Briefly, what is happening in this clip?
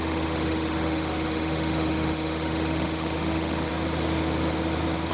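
Bobcat 322 mini excavator's diesel engine running under load.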